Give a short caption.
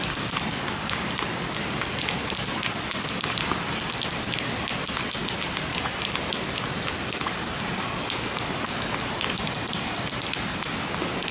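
Kitten licking and eating soft weaning-food paste.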